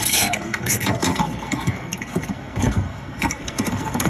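Hands handling plastic shelf pusher and divider parts on their rail: an irregular run of clicks, taps and scrapes. The loudest clicks come at the start and about a second in.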